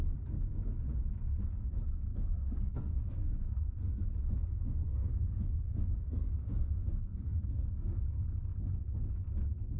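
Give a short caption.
Steady low rumble of a moving train heard from inside a sleeper-car compartment, with frequent small clicks and rattles from the running gear.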